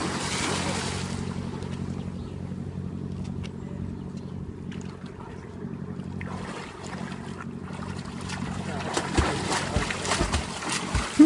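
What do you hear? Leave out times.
A person jumping feet-first from a footbridge into a river.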